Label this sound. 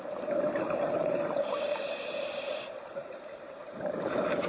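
scuba regulator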